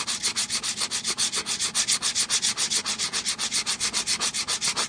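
Aftermarket 1911 trigger rubbed by hand on a sanding block in fast, even back-and-forth strokes, about eight a second. Light passes with almost no pressure polish the gritty textured finish off its sides.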